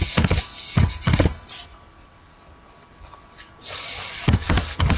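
Computer keyboard keys clicking in two short runs of typing, one at the start and another near the end, as a layer name is typed in.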